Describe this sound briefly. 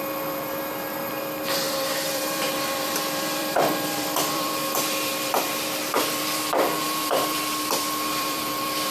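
Sharp knocks over a steady hum.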